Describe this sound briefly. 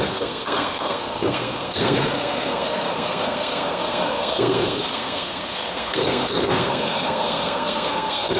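Metal wok ladle scraping and tossing fried rice around a hot wok.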